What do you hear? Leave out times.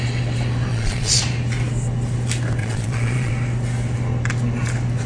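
Packing tape on a cardboard box being slit and scraped open with a small hand tool: a few short sharp scrapes and clicks, over a steady low hum.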